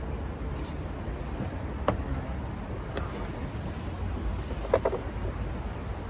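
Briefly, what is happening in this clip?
Steady low rumble of street traffic.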